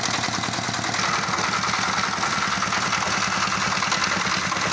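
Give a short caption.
Jiangdong single-cylinder direct-injection diesel engine running steadily with its rapid, even firing pulse.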